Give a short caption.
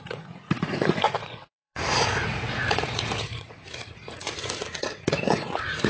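A long-handled metal ladle scrapes and knocks against the inside of a metal pot while rice is stirred in boiling water. There are a few sharp clinks.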